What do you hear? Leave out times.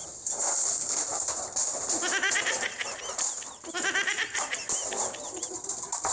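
Stiff-bristled stick broom sweeping bare dirt ground in quick, repeated scraping strokes.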